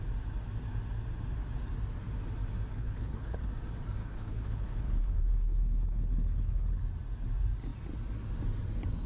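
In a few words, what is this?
car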